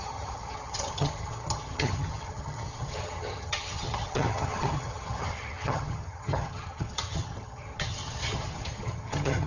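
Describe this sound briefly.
Wooden spoon stirring rice and vegetables in a stainless steel pot.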